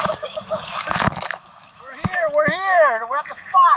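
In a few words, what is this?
water splash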